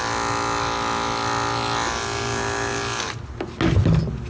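Electric pet grooming clippers buzzing steadily while shaving a cat's fur, switching off a little over three seconds in. Two sharp knocks follow, the loudest sounds, as the clippers are set down on the table.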